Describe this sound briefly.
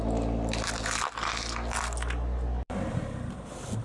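A run of separate crushing sounds as a car tyre rolls over plastic toys, tubes and packaging on asphalt: short bursts of cracking, crunching and crackling plastic, with abrupt cuts between them.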